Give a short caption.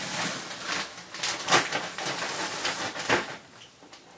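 Clear plastic cereal bag rustling and crinkling as it is handled and opened.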